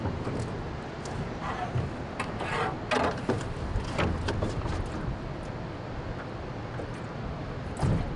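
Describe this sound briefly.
A hand line hauled in hand over hand in a small boat: scattered short knocks and thumps against the boat over a steady low wind rumble.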